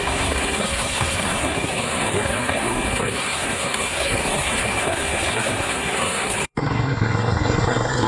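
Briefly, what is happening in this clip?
Steady loud running noise of a military helicopter on the ground.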